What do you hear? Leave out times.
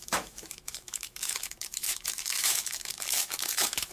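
Tearing and crinkling as a sealed trading-card box is unwrapped and its foil-wrapped pack is ripped open. The sound comes in two spells.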